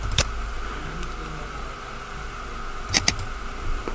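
Computer mouse button clicks: a single click, then a quick double-click about three seconds in, opening a folder.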